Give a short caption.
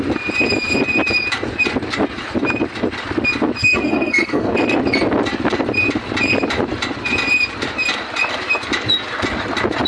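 Wind buffeting the microphone: a loud, rough rumbling noise full of crackles, with short high chirps scattered through the first part.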